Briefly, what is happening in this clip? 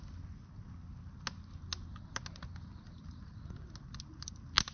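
Wood campfire crackling, with sharp snaps and pops at irregular intervals over a low steady rumble; a few louder pops stand out.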